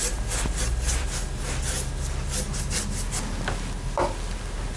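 Brush swishing clean water across watercolour paper in quick, soft strokes, a dozen or so in a row, wetting the sky area for a wet-in-wet wash. A light click and then a sharper tap follow about four seconds in.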